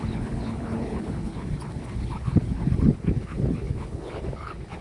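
Dogs panting and sniffing, with a few short huffs in the middle.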